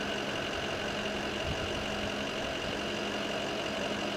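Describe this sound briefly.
Fire truck engine idling steadily.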